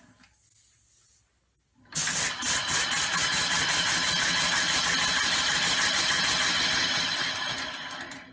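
Homemade oval compressed-air engine running on shop air. It starts suddenly about one and a half seconds in with a fast, even pulsing, then dies away near the end as the air is cut off.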